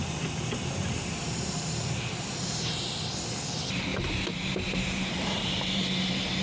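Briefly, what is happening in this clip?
Ratchet wrench clicking in short irregular runs as a ball-joint nut is tightened, over a steady hiss and low hum.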